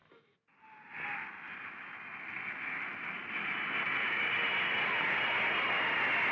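Jet engine noise of a Convair B-58 Hustler's four J79 turbojets as the bomber lands and rolls out: a rushing noise with a thin high whine. It starts about a second in and grows steadily louder.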